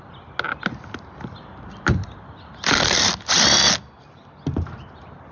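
Drill with a T30 Torx bit backing out roof-rack screws in two short bursts about two and a half seconds in, with light clicks and knocks of the screws and tool being handled between them.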